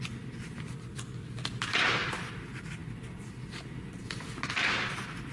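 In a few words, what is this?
magazine page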